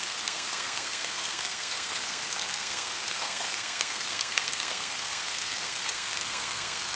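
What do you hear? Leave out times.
Steady rain, an even hiss of falling drops that holds the same level throughout.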